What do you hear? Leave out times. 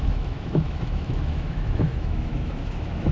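Cabin noise of a 2007 Lexus LX 470 driving on a wet highway: a steady low rumble of its new Michelin Defender tires on wet pavement and its V8 engine, with scattered light ticks.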